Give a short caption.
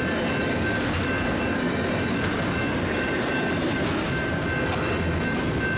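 Double-stack intermodal well cars of a freight train rolling steadily past, their wheels clattering over the rail joints. A steady high-pitched tone runs over the rolling noise.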